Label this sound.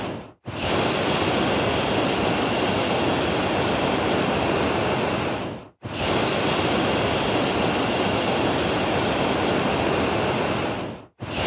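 rushing noise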